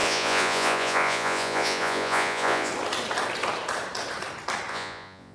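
An audience of schoolchildren applauding, many hands clapping together, then dying away about four and a half seconds in.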